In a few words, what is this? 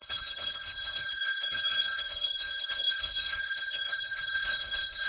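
altar bell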